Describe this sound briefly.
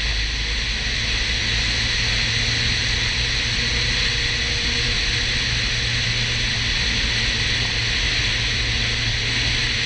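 Porsche 968's four-cylinder engine running at a steady cruise, under a heavy, even rush of wind and road noise.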